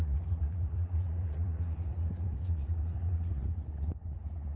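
Wind buffeting the microphone: a loud, steady low rumble that wavers in strength, with a few faint clicks.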